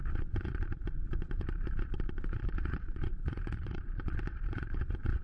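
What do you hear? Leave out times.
All-terrain vehicle engine running steadily as it is driven through a water-filled trail, with many short knocks and splashes from the rough, wet ground.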